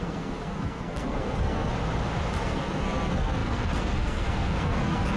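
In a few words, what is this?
wind and surf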